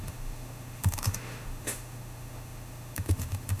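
Computer keyboard typing: irregular keystrokes in small clusters, with a quick run about a second in and another near the end.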